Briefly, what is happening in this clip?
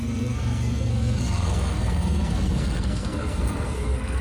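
Street traffic: cars driving past on a city street, heard as a steady low rumble.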